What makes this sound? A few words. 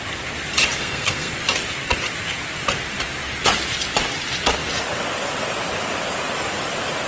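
knocking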